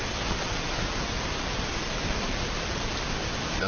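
Steady, even hiss of background noise with no distinct events; a man's voice starts again near the end.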